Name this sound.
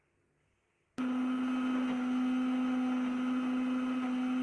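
mixer grinder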